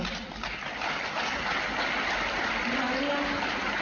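Audience applauding, a steady dense clapping, with a brief voice heard through it about three seconds in.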